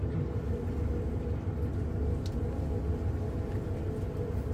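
Steady low rumble of an electric passenger boat under way, with a faint even hum over it, heard from inside its wooden passenger cabin.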